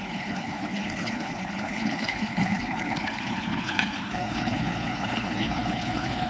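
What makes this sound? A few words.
tractor engine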